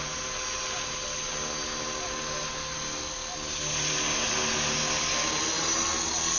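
Electric 450-size RC helicopter (HobbyKing HK450) flying overhead: the rotor whirr and a high motor whine run steadily, shifting in pitch as it manoeuvres.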